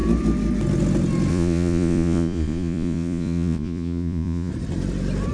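Suzuki Hayabusa superbike's inline-four engine running steadily, a deep even rumble, with a short rising sweep near the end.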